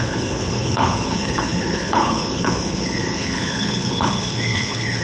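Four sharp clicks at uneven intervals as a wire-wrapped steel spanner and the test leads are handled on a tabletop, over a steady low hum, with faint high chirping in the background.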